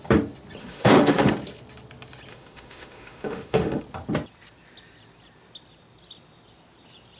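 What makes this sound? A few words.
ratchet strap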